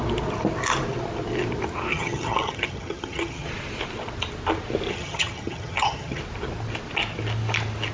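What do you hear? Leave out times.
Crisp batter-fried tikka prawns being bitten and chewed close to the microphone, with repeated crunches and crackles throughout.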